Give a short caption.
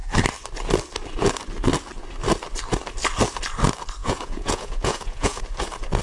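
Close-miked crunching and chewing of frozen ice bars.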